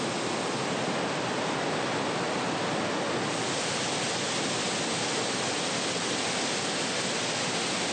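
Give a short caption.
Hot steel rolling line: a loud, steady rushing hiss.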